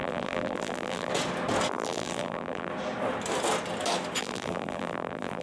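Scattered light knocks and scrapes from a fibreboard panel and tape measure being handled, over a steady background hum.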